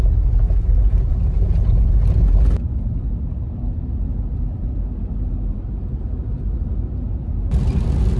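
Engine and tyre noise inside a moving car's cabin, a heavy low rumble. It changes abruptly twice: about two and a half seconds in it turns quieter and duller, and about seven seconds in it fills out again.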